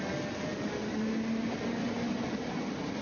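A DART electric commuter train running past a platform at speed: a steady rushing noise of wheels on rails, with a faint low hum partway through.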